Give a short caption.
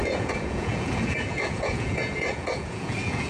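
Passenger coaches of an arriving express train rolling past at low speed.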